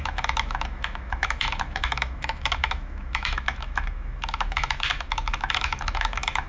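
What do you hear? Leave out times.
Fast, continuous typing on an Idobao ID80 mechanical keyboard with Turquoise Tealio 65g linear switches lubed with Krytox 205g0 and MAXKEY SA-profile ABS keycaps: a steady stream of overlapping keystrokes.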